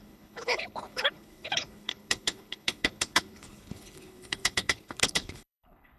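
Ratchet wrench clicking in quick runs of sharp metallic clicks, about six a second, as nuts are backed off the carriage bolts of a fence gate hinge. A few short squeaks come before the clicks, and the sound cuts off abruptly near the end.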